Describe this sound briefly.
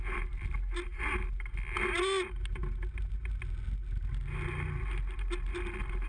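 Can-Am Renegade ATV engine running steadily while riding along a trail, heard close up from a camera mounted on the machine.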